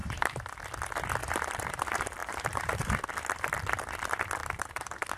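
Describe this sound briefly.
Small audience applauding.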